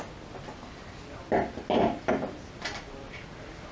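Wires and crimp connectors being worked by hand: a faint click at the start, then a few short, sharp clicks and crunches in quick succession, the loudest about two seconds in.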